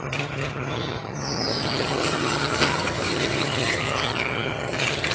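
Birds chirping over a steady background hiss, with a few light clicks and rustles as lumps of charcoal are set down on a dry leaf.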